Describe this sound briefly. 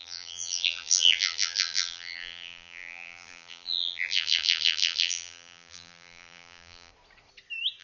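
A songbird singing.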